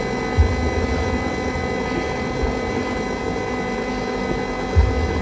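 Hella KL70 rotating beacon running on test: the electric motor and gearing that turn the reflector give a steady hum made of several fixed tones. A few soft low bumps sound through it, the clearest about half a second in and again near the end.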